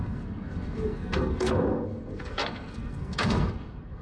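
Metal scrap clanking and banging as it is handled: about five sharp knocks, the loudest one ringing briefly like struck sheet metal.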